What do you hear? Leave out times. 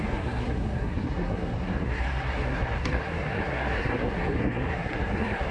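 Wind rushing over an action camera's microphone on a road bicycle racing at speed: a loud, steady low rumble with a faint even hum underneath.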